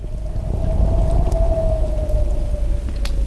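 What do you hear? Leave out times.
Sound-design drone laid under a disintegration effect.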